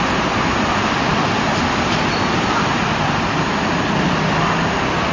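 Steady hum of city road traffic, with no single vehicle standing out.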